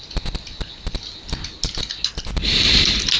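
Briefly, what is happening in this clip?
Computer keyboard typing with mouse clicks: a run of short, irregular key clicks, with two soft hissing sounds.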